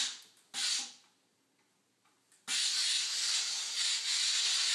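Steam iron hissing as it blasts steam into a jacket sleeve on a sleeve board: a hiss dying away just after the start, a short puff about a second in, then a long steady hiss of about two and a half seconds after a brief quiet.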